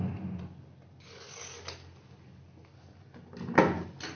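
Cardboard box being unsealed and opened: a cutter scraping through the box's seal, cardboard flaps rubbing and rustling, with a sharp knock nearly three and a half seconds in.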